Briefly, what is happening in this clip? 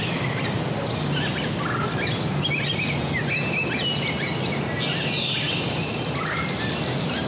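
Songbirds singing in a spring wetland: several birds' songs and chirps overlap continuously, with short repeated phrases. A low, steady hum lies underneath.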